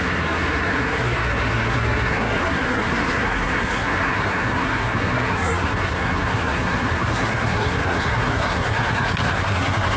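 Low engine rumble with a steady throb, growing louder near the end.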